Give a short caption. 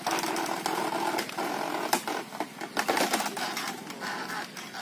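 Bullock-driven wooden sugarcane crusher turning, its wooden rollers and gearing creaking and knocking as cane stalks are fed through, with a dense run of sharp clicks.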